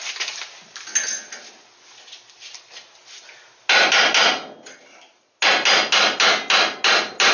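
Hammer blows on a truck's front steering knuckle, knocking the upper ball joint loose. After some light clinks of tools, there is a quick run of four sharp strikes about three and a half seconds in, then a steady series of about ten more at roughly four a second.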